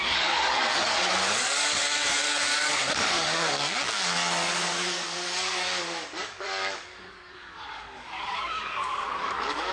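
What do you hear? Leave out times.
Twin-turbo four-rotor rotary engine of a Nissan Silvia S15 revving hard while the car drifts, its pitch climbing and falling with throttle and gear changes, over tyre squeal.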